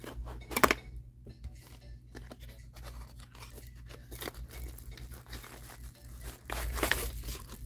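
Packaging of a small UV LED nail lamp being torn open and crinkled by hand, with a sharp click about half a second in and louder rustling about six and a half seconds in.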